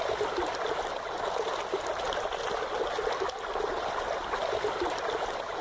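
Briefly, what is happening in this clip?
Shallow stream trickling and rippling over stones, a steady, loud water sound.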